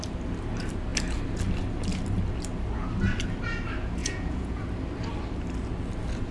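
Close-up mouth sounds of a person eating French fries: chewing with scattered sharp, wet clicks and smacks.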